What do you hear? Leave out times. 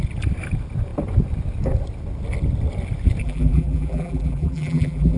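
Wind buffeting the microphone of a camera mounted on a kayak's bow, an uneven low rumble that swells and dips, with a few brief clicks.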